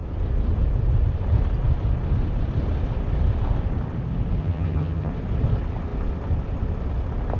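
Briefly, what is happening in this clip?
Vehicle driving slowly on a camp road: a steady low rumble of engine and road noise.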